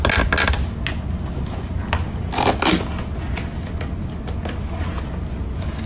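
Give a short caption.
An adhesive seal sticker being peeled off a cardboard box, in short rasping tears.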